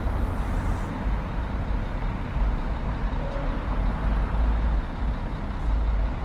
Blvd. López Mateos Pte., Obregon, León, Gto., Mexico - Desde el puente del Parque Hidalgo, arriba del bulevar.
From the Parque Hidalgo bridge, above the boulevard.
Traffic coming and going on the boulevard and some people going over the bridge, among them, some with skateboards.
I made this recording on november 29th, 2021, at 1:04 p.m.
I used a Tascam DR-05X with its built-in microphones and a Tascam WS-11 windshield.
Original Recording:
Type: Stereo
El tráfico que va y viene en el bulevar y algunas personas pasando por el puente, entre ellos, algunos con patinetas.
Esta grabación la hice el 29 de noviembre de 2021 a las 13:04 horas.